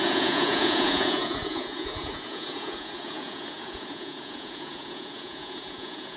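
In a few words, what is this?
firework fountain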